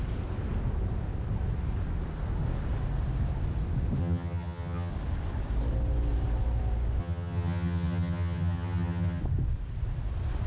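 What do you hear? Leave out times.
Wind in a snowstorm buffeting the microphone: a loud, steady low rumble.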